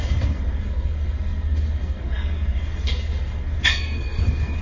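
Lever tube bender working a small metal tube line, with light clicks and one sharp metallic clink that rings briefly about four seconds in, over a steady low hum.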